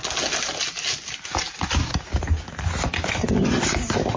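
Pokémon trading cards being shuffled through in the hand, each card slid from the front to the back of the stack, giving a quick irregular run of light card snaps and rustles.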